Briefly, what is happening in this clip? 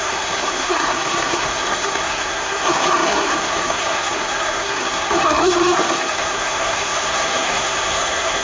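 Metal lathe running steadily while turning down a large bolt, its motor and gearing giving a constant whine with a few steady tones.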